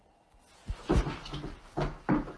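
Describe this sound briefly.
Wooden bedside drawer being handled.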